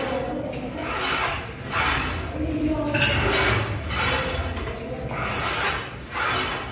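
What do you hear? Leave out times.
Cable machine in use for seated rows.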